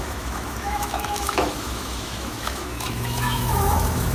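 A few light knocks and clicks of a wooden ladle and kitchen utensils against a steel pot, over a steady low kitchen hum.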